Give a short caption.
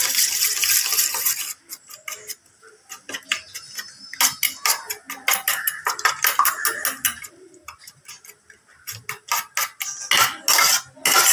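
Egg, chopped onion, green chilli and spices being mixed by hand in a small steel bowl: irregular clicks and taps against the metal.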